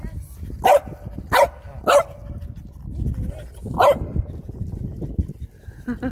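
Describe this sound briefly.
French bulldog barking.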